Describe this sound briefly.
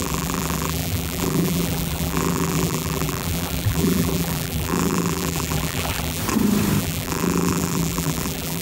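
Long-haired tabby cat purring in its sleep.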